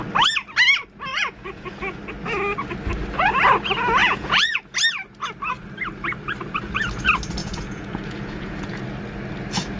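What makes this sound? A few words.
puppy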